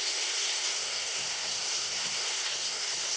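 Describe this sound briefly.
Small brass gyroscope rotor spinning up from about 14,000 to over 50,000 rpm.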